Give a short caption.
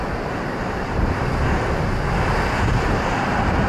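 Rough sea surf breaking and washing in over the shore in a steady rush, with wind buffeting the microphone.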